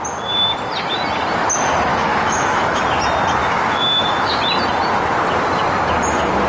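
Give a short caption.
Outdoor ambience: small birds chirping and whistling in short scattered calls over a steady background hiss.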